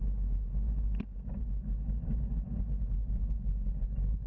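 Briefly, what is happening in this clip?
Wind rushing over the microphone of a camera on a moving bicycle: a loud, steady low rumble.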